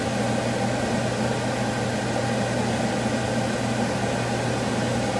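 Steady low mechanical hum under an even hiss, with no separate knocks or clinks.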